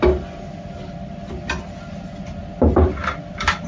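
Workshop handling knocks as a cut block of softwood and an aluminium fence rail are set down and picked up: one knock just after the start, a louder double knock about three seconds in, and a few lighter taps. A faint steady hum runs underneath.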